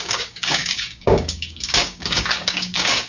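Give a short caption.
Crackling and rustling of wrapping being peeled in strips off a toy ball, in irregular handfuls of crackles.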